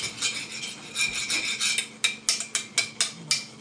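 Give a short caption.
Metal sand-pouring cone (chak-pur) rasped with a metal rod to shake a controlled stream of coloured sand onto a mandala: a fast run of grating strokes.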